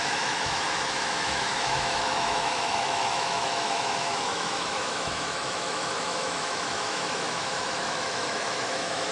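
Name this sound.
hair dryer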